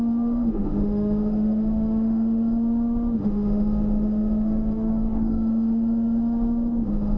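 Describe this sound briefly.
Inside the cabin of a Renault Clio RS rally car, its two-litre four-cylinder engine revving hard through the gears, the pitch climbing and dropping back with each upshift. It holds high revs for a long stretch.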